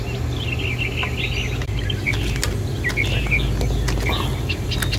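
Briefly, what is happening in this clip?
Songbirds chirping in repeated quick trills, with a few sharp clicks and rustles as plastic hose fittings are handled and pushed onto a pond pump over a steady low hum.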